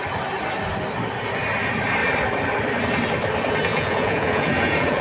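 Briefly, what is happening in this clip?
A long passenger express of LHB coaches passing close at speed: a loud, steady rush of wheels on the rails that runs unbroken as the coaches go by.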